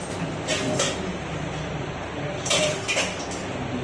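Dishes and pots clattering a few times as they are handled and washed, with a sharper pair of knocks near the end.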